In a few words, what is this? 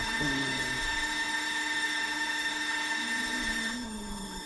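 hum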